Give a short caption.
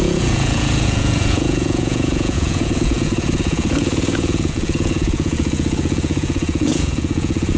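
Dirt bike engine running under way, rising and falling in pitch as the throttle opens and closes.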